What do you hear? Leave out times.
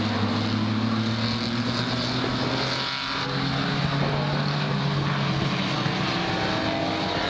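Several Super Banger race cars, with big engines that are usually 3-litre, running hard around an oval track together. It is a loud, steady din of overlapping engines, their pitch rising and falling as the cars accelerate and pass.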